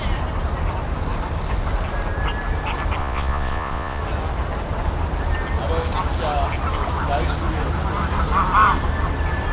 Moorlinse, Sunday afternoon in autumn, many geese gathering at the pond, cyclists and pedestrians passing by, an aircraft, a very loud car at the neary Autobahn, trains and traffic noise
(SD702, Audio Technica BP4025)
Berlin, Germany, 25 October 2020, 15:45